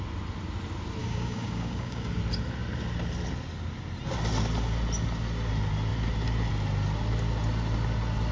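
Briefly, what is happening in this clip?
Diesel engines of earthmoving machinery running low and steady, with a few sharp metallic clicks.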